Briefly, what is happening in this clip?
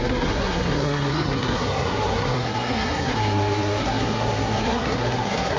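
A pulling truck's engine running hard under load as it drags the sled, its low pitch shifting in steps.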